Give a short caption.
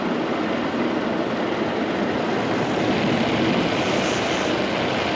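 Rotating brushes of a Christ Varius automatic car wash scrubbing over the car with water, heard from inside the cabin: a loud, steady rush of brush strips and water against the body and glass.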